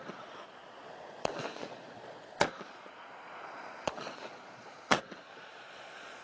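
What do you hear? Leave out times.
A 250-gram consumer firework cake, Shotgun Fireworks' "Camaro", firing.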